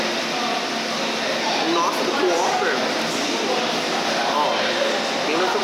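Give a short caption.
Indistinct chatter of many people talking in a busy fast-food restaurant dining room: a steady babble of overlapping voices with no words standing out.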